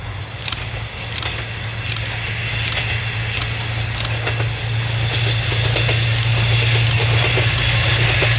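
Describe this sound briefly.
Two-car KiHa 38 and KiHa 37 diesel railcar train approaching: a steady low engine drone that grows louder throughout as it nears.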